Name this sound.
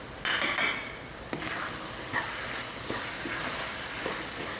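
frying pan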